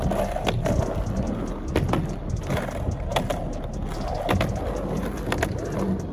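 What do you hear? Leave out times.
Skateboard wheels rolling on concrete.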